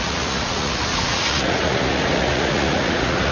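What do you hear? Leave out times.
Steady rush of a mountain valley stream, an even hiss that shifts in tone a few times.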